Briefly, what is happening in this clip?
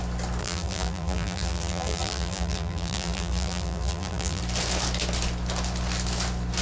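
Crinkling and rustling of a pink plastic bag being handled and pulled off a boxed external hard drive.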